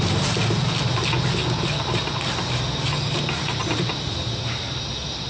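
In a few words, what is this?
wooden parts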